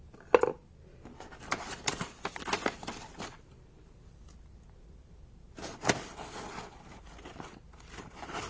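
A sharp tap about half a second in, then paper and card rustling and crinkling as stationery is handled in a cardboard box, with another tap partway through; near the end the pages of a lined notepad are riffled.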